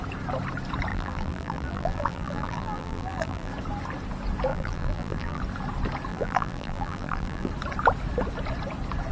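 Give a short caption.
Small waves lapping and splashing against shoreline rocks, faint and irregular, over a low rumble of wind on the microphone.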